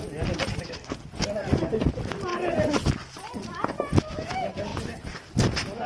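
Raised voices shouting over one another during a scuffle, with irregular thuds and sharp knocks from the grappling.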